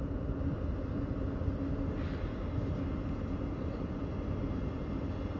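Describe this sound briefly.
Koleje Mazowieckie double-deck electric multiple unit running past on a far station track: a steady rumble of train noise.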